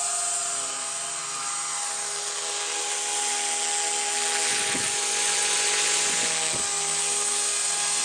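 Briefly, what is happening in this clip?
Blade 130X electric RC helicopters flying, their motors and rotors giving a high, steady whine like a small drill.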